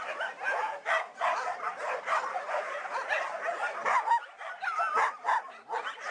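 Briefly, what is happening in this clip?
A large group of kennel dogs barking and yelping all at once, a dense, continuous chorus of many overlapping voices.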